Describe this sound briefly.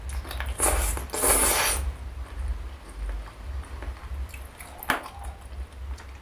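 Close-miked wet chewing of soft, sauce-coated boneless chicken feet.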